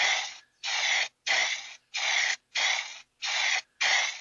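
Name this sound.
spray can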